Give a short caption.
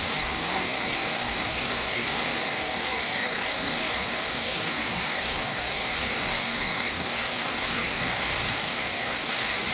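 Band sawmill running and cutting lengthwise through a teak beam: a steady noisy whir with a steady high whine over it.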